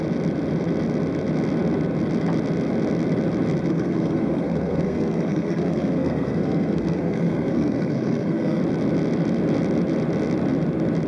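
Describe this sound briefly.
Steady in-flight cabin noise of a Boeing 737-700: the CFM56 turbofan engines and rushing airflow heard from a window seat over the wing, a constant low noise with a faint steady hum on top.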